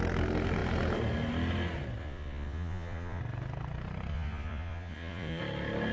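ATV engines running on a snowy trail, a steady engine drone that is loud at first, drops quieter about two seconds in, and builds again near the end.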